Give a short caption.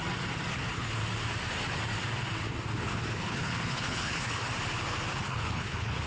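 A motor vehicle engine running steadily with a low hum.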